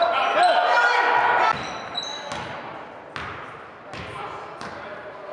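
A basketball being dribbled on a hardwood gym floor: several sharp bounces, echoing in the hall, from about halfway through. Spectators shout and call out loudly during the first couple of seconds.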